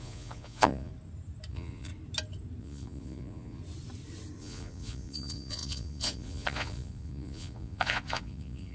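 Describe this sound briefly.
Scattered light metallic clicks and small knocks of hand tools and brake parts being handled during a parking brake cable job.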